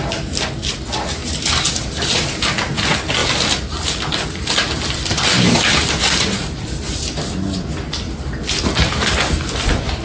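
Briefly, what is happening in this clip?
Bullmastiff puppies running and playing on a hard floor.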